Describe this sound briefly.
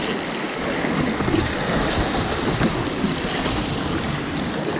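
Sea water washing steadily over shoreline rocks, with wind on the microphone and a few faint clicks.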